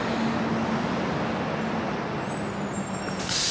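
Bus engine idling with a steady hum, then a sudden loud hiss of released compressed air about three seconds in from the bus's air system.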